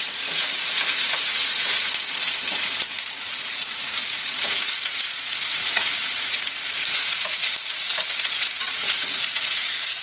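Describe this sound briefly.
Floured pork slices and sliced onion sizzling steadily in a frying pan. Scattered light taps and scrapes come from cooking chopsticks stirring the onions and turning the pork.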